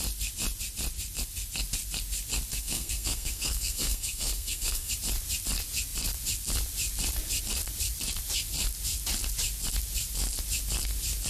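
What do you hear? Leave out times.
Wooden reflexology stick rubbing back and forth over an oiled foot sole in quick, even strokes, a rhythmic rasping of stick on skin picked up close on binaural microphones.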